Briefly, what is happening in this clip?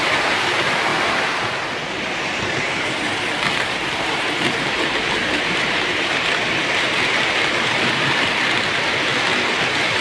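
Märklin HO model trains rolling past on three-rail track, giving a steady rushing rattle of wheels on rails.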